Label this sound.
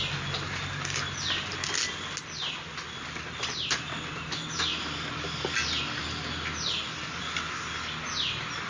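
bird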